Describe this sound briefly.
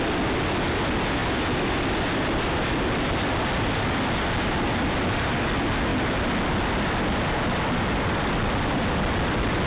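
Loud, unchanging road and engine noise of a car on the move, as picked up by a dashcam microphone inside the car.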